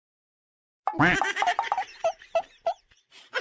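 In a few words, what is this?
laughter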